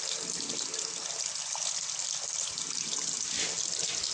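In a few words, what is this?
water tap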